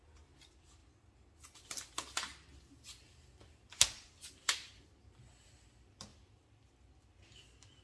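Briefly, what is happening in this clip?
Sleeved trading cards being handled on a tabletop playmat: scattered light taps and clicks as cards are placed, picked up and shuffled.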